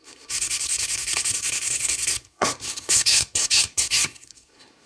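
Hand nail file rubbing over a sculpted fiber gel nail to smooth it: a run of fast back-and-forth strokes, then a few slower separate strokes, stopping about four seconds in.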